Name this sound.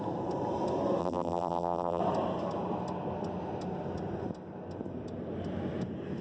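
vehicle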